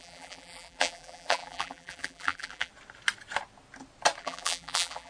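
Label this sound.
handling noise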